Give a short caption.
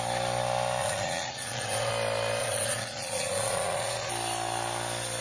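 Petrol brush cutter engine running at high revs while mowing alfalfa, its pitch wavering with the load.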